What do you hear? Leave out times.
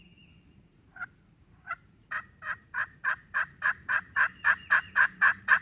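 A turkey call yelping like a hen turkey: a few single yelps.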